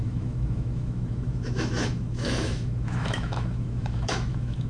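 Plastic water bottle handled in the lap: a couple of soft rustling scrapes about two seconds in and one sharp click a little after four seconds, over a steady low hum.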